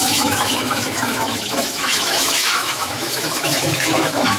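Water running steadily from a low wall tap, splashing onto a vessel held beneath it.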